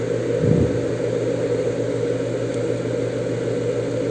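Steady low mechanical hum, with a brief low knock under a second in.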